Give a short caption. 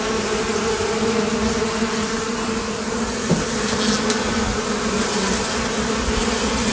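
Honey bees buzzing in flight as a crowd of them feed on leftover honey, a faint, steady hum of many wings.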